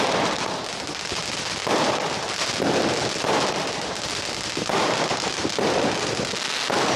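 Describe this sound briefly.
Fireworks and firecrackers going off continuously: a dense, irregular run of bangs and crackles, with a few brief whistles.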